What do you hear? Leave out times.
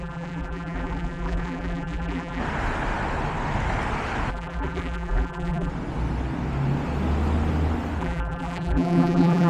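Continuous road traffic: cars on the bridge roadway over the steady drone of freeway traffic below.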